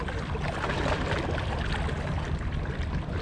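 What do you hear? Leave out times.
Small waves lapping and sloshing against the shore in irregular little splashes, over a steady low rumble.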